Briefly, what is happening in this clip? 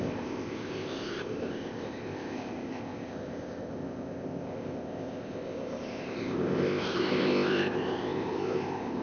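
A pack of 150cc four-stroke underbone racing motorcycles revving hard as they pass, several engines rising and falling in pitch over one another as the riders work through the gears.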